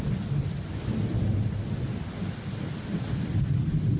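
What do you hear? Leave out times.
Rolling thunder rumbling low and continuously in a thunderstorm, with rain falling.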